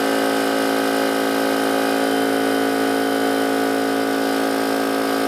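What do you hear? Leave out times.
DEWALT air compressor (Italian-made) with its repaired pump running steadily.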